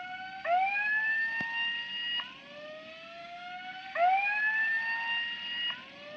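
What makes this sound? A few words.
siren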